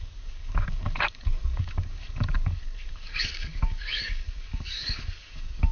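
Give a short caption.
Traxxas Maxx RC monster truck driving.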